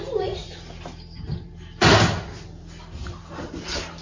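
A single sharp knock about two seconds in, with a short ringing tail, over quiet kitchen sounds of milk being poured from a plastic jug into a small glass measuring cup.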